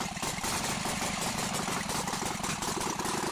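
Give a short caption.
Vintage Excelsior 1-litre V-twin motorcycle engine running with a fast, uneven firing beat.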